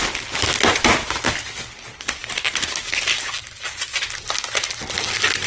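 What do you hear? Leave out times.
Plastic packaging crinkling and rustling as it is handled and pulled open.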